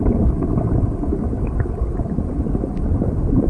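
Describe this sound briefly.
Stream water heard with the microphone underwater: a muffled, low rushing and gurgling of the current swirling into a small whirlpool.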